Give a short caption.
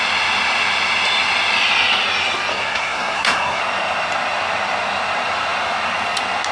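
Dental light-curing unit running through a curing cycle on flowable composite: its cooling fan makes a steady whining hum.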